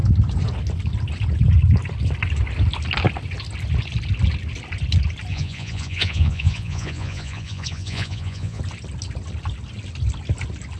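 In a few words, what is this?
fountain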